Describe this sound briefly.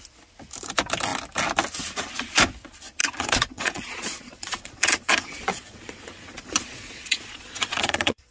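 Plastic cup-holder trim panel of a BMW E70 X5 center console being pushed and worked into place by hand: a run of irregular clicks, taps and rattles.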